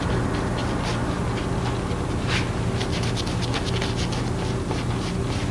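Fan brush dabbing and flicking against watercolour paper: a rapid run of short, scratchy taps that come thicker in the second half. A steady low hum runs underneath.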